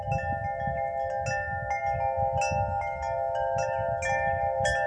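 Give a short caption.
Wind chimes ringing in a breeze, struck over and over so that their long, sustained tones overlap, with higher notes sounding on top.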